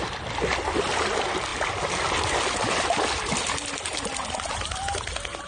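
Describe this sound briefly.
Shallow lake water splashing and lapping as two dogs wade through it, with many small splashes over a steady trickling wash.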